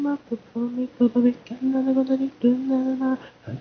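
A woman's voice singing wordless, hum-like notes with no instruments: a string of short and held notes at much the same pitch, separated by brief gaps, with a few quick sliding notes near the end.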